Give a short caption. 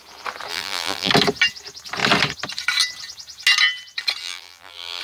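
Scrap metal being handled: clatter and rustling as a flat metal piece is laid into a plastic tub full of tangled wire.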